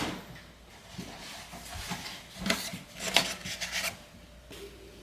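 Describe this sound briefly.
Kitchen handling sounds.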